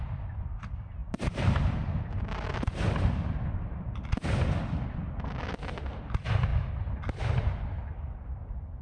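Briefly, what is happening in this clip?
Aerial fireworks shells bursting in a steady barrage.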